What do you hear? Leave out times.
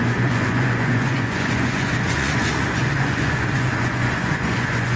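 Steady road traffic: cars running and passing, a continuous hum of engines and tyres.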